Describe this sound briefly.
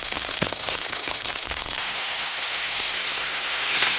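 Steady hiss of time-lapse-compressed roadside ambience, traffic and wind on a moving camera.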